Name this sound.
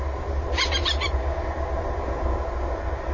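bird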